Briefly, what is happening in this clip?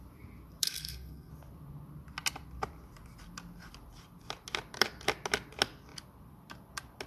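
Small screwdriver clicking and scraping as it turns the hard-drive mounting screws in an HP ProBook 430 G3 laptop.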